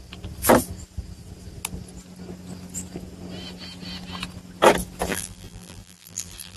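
Geese bathing in a shallow plastic paddling pool: two short splashes of water, about half a second in and again, louder, about four and a half seconds in, with near silence between them.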